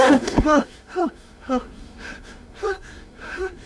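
A young man cries out as he falls from standing to a carpeted floor, with a dull thump of his body landing just over half a second in. He then sobs in a string of short groans that fall in pitch, about one every half second to a second.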